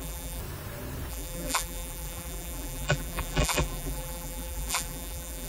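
Computer mouse clicking: about five sharp single clicks over near silence, two of them in quick succession about halfway through.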